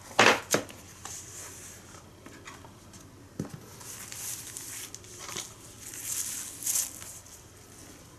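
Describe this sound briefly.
An N-gauge model train set case being handled and opened by hand: scattered clicks, knocks and rustling of the box and its inner tray.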